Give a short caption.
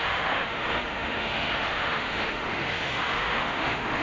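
Steam train noise from the Picnic Train hauled by D59 class steam locomotive 5917: a loud, steady rushing sound with no clear exhaust beat.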